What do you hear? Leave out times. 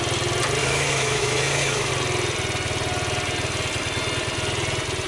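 Tao Tao Thunder 50cc scooter's four-stroke engine on a cold start.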